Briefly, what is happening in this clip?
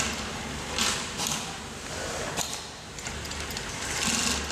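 Automatic template sewing machine stitching velcro onto leather, its motor and needle running steadily.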